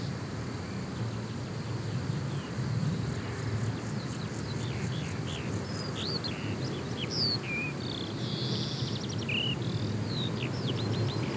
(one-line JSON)
{"title": "knaphochscheid, hill, morning wind", "date": "2011-08-10 23:02:00", "description": "In the morning time on a hill close to the village Knaphochscheid. A mellow wind moving the trees accompanied by cicades, birds and bee sounds and a plane crossing the sky.\nKnaphoscheid, Hügel, Morgenwind\nMorgens auf einem Hügel nahe des Dorfes Knaphoscheid. Ein sanfter Wind bewegt die Bäume, begleitet von Zikaden, Vögeln und Bienen und ein Flugzeug überquert den Himmel.\nKnaphoscheid, colline, vent du matin\nLe matin, sur une colline proche du village de Knaphoscheid. Un vent doux fait bouger les arbres, accompagné du bruit des cigales, des oiseaux et des abeilles, avec un avion qui traverse le ciel.\nProject - Klangraum Our - topographic field recordings, sound objects and social ambiences", "latitude": "50.02", "longitude": "5.97", "altitude": "391", "timezone": "Europe/Luxembourg"}